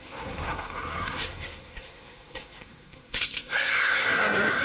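Steam locomotive: light mechanical clicking and clanking, then about three and a half seconds in a sudden blast of steam that settles into a steady loud hiss as the engine gets under way.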